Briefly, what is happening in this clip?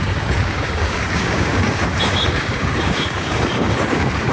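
Steady road traffic noise with wind buffeting the microphone, as heard from a moving vehicle.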